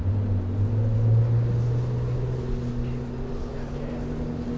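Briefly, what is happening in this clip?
A large engine droning low.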